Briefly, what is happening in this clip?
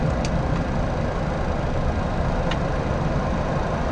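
Flight-deck noise of a Boeing 737-800 taxiing: a steady low rumble of the idling engines and rolling gear, with a few light knocks.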